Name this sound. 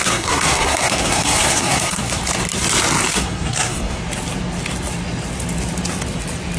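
chocolate chips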